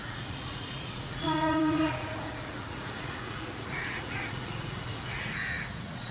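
A single short, steady horn blast from a passing road vehicle, with background traffic hum. Two harsh crow caws follow later.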